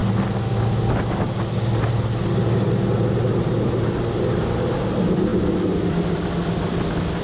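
Boat's outboard motor running steadily with the boat underway at speed, a constant low hum under wind buffeting the microphone.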